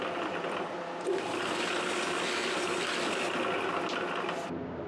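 Bench buffer motor running, its spinning cloth buffing wheel grinding against the end of a fret as the sharp overhanging ends are buffed smooth. The buffing noise stops abruptly near the end, leaving a lower steady hum.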